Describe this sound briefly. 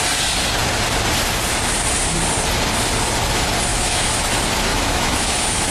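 A row of vertical form fill seal packaging machines running on a snack bagging line: a loud, steady mechanical and air noise with a high hiss that comes and goes.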